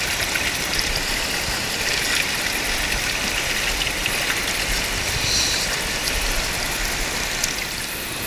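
Shallow stream flowing steadily around the angler's legs, with a few faint clicks.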